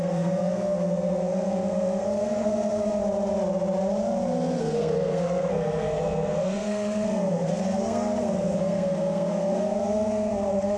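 5-inch FPV quadcopter's brushless motors (EMAX ECO II 2306, 1900 KV) and three-blade props whining, recorded on board; the pitch rises and falls with the throttle, dipping twice midway and climbing near the end.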